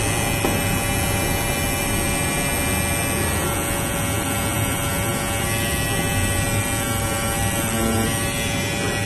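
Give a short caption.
Permanent-makeup tattoo pen buzzing steadily as its needle works pigment into eyebrow skin.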